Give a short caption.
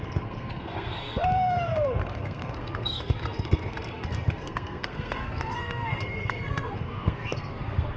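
Volleyball hall ambience: a steady hubbub of spectators' voices with volleyballs being struck and bouncing, sneakers squeaking on the court, and several short whistle blasts from the courts.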